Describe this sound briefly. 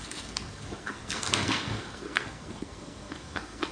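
A man biting into and chewing a sandwich in a soft bread roll: wet mouth sounds with scattered clicks and crackles.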